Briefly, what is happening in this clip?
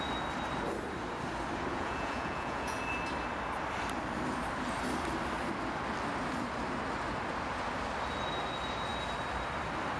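Union Pacific freight train's cars rolling past with a steady rumble and squealing wheels.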